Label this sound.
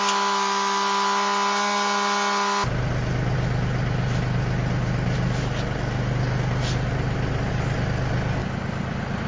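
tractor engine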